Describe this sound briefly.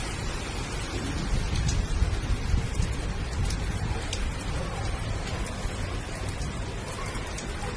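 Rain falling on a concrete rooftop, into puddles and onto potted plants: a steady hiss of rainfall with scattered sharp drop ticks.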